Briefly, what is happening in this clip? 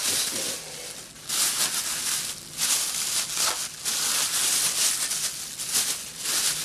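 Plastic bags crinkling and rustling loudly close by as they are handled and unwrapped, in an almost continuous run broken by a few short pauses.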